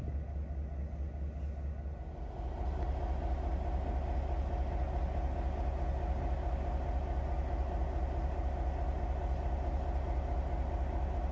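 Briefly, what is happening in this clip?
EMD diesel-electric locomotive engine idling with a steady, loud, low drone while the freight train stands in the station.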